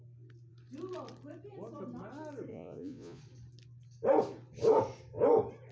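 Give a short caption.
Dogs barking in sharp bursts.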